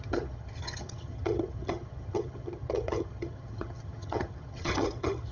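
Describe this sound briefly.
3D-printed plastic pieces clicking and scraping against each other as a yellow gold-pieces insert is pressed and snapped into a black plastic pot. The clicks are short and irregular.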